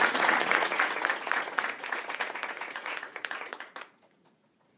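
Audience applauding, thinning out and stopping about four seconds in.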